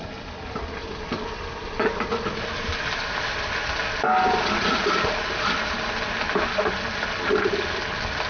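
Marinated chicken leg pieces sizzling in oil and ghee in a metal kadai, the frying growing louder as the pan is uncovered. About halfway through comes a sharp ringing clank from the steel lid, with a few lighter knocks of the spatula against the pan.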